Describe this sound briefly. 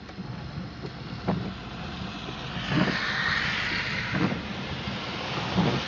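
Inside a car driving in heavy rain.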